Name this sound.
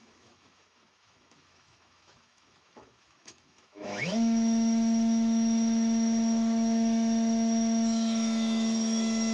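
router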